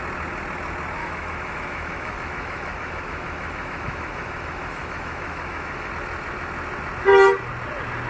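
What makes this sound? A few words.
bus horn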